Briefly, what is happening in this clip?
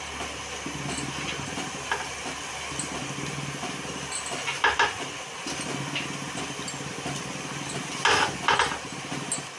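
Steady low rumble of a stovetop pot of water boiling beneath a perforated stainless-steel steamer. A few sharp clinks on the steel plate, about four in all, as pieces of dough are set down.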